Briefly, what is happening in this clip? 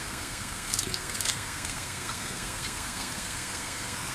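Drops of besan batter frying in hot oil in a karahi as boondi: a steady sizzling hiss with scattered small crackles and pops.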